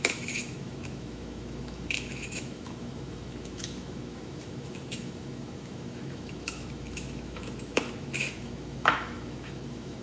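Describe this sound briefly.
Cooked crab-leg shells cracking and snapping as they are broken open by hand, in scattered sharp cracks.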